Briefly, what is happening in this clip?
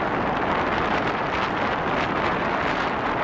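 Steady rushing road noise of a car driving on an asphalt road.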